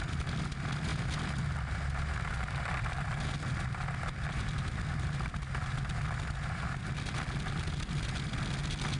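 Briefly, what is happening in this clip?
Freefall wind at terminal velocity buffeting a helmet-mounted camera's microphone.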